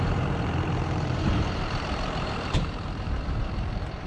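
Tractor diesel engine running steadily with a broad hiss over it, and a single sharp click about two and a half seconds in.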